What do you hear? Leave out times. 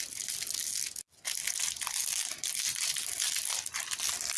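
Thin plastic lollipop wrapper crinkling and rustling as it is pulled off by hand, with a couple of short pauses.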